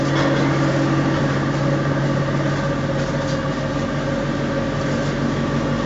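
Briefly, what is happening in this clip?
Sawdust charcoal briquette machine running: its electric motor and screw press give a steady hum with a constant drone and an even rush of mechanical noise.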